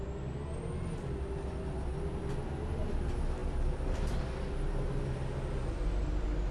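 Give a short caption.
Heuliez GX 317 GNV natural-gas city bus standing with its engine running.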